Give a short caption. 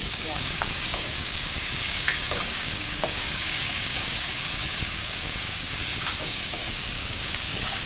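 Steady sizzling of cabbage, shredded chicken and spice paste stir-frying in a wok, with the scrape and knock of a spatula against the pan.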